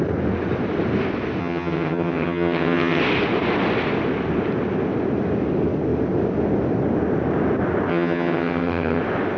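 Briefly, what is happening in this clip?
Steady roar of surf and hissing steam where molten lava pours into the ocean.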